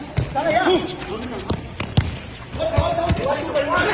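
A football being kicked and bouncing on a concrete court: several sharp thuds, the loudest about halfway through, over shouting voices.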